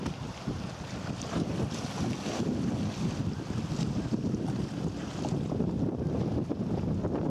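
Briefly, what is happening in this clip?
Wind buffeting the camera's microphone: a loud, low rumble that rises and falls throughout.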